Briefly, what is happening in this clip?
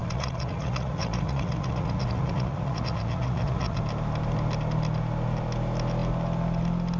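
Side-by-side UTV engine running steadily under way.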